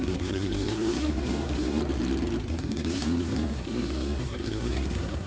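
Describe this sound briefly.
Engine of a Honda Civic drag car, an all-motor B-series, running at low revs as the car pulls away slowly; the note wavers up and down rather than holding steady.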